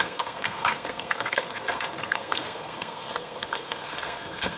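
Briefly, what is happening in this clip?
Plastic pry tool working along the seam of an HP Pavilion laptop's plastic case: faint, irregular clicks and ticks, in quick clusters at times.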